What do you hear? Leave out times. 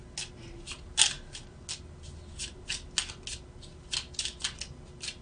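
A deck of tarot cards being shuffled by hand: a quick, irregular run of soft clicks and snaps as the cards slip against each other.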